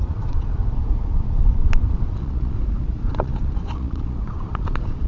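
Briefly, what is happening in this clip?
Low rumbling noise on the microphone with a few sharp clicks, typical of wind and handling noise on a hand-held camera.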